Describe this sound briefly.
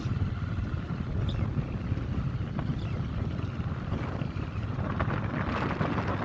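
A vehicle engine running steadily at road speed, heard from the moving vehicle.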